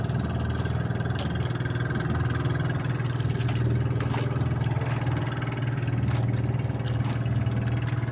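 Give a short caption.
Small boat engine running steadily at a low, even hum, with a few light knocks.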